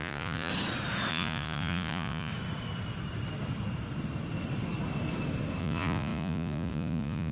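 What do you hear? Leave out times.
Twin jet engines of a US Navy F/A-18 Super Hornet-family fighter running on the runway: a steady roar with a high whine that falls slowly in pitch.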